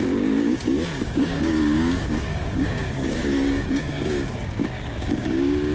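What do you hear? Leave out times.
Husqvarna TE300 two-stroke dirt bike engine revving up and down again and again in short throttle bursts.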